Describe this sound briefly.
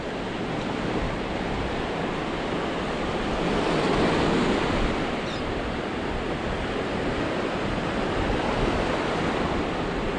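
Small Gulf of Mexico surf breaking and washing up onto a sandy beach.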